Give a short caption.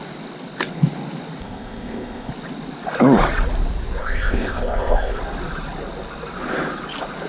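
Water in a trout stream running, broken by several short splashes.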